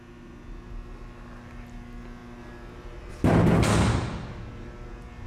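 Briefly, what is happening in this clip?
Steady electrical hum from a Viet three-head wide belt sander, growing slightly louder.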